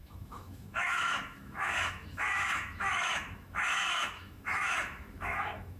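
A crow cawing in a steady series: seven caws at an even pace, starting about half a second in.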